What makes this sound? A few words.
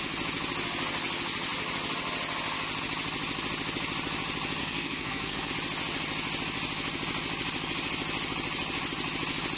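grass chopper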